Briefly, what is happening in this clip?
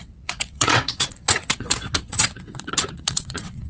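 Plastic LEGO bricks being pulled apart by hand and dropped onto a pile of loose pieces.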